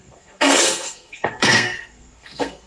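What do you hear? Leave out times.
Someone eating steamed momo dumplings by hand at close range: chewing and small mouth clicks, light taps on a steel plate and bowl, and a few short, louder hissing sounds from the mouth.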